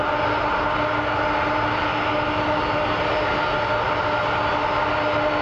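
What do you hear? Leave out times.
Jet engines of a large cargo aircraft running steadily: a loud rushing noise with several whining tones held at one pitch.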